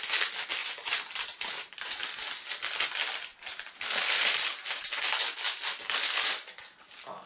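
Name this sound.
packaging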